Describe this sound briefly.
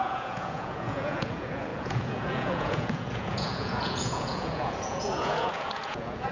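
A live basketball game in an echoing sports hall: the ball dribbled and bouncing on the wooden court, short high sneaker squeaks, and players and spectators shouting throughout.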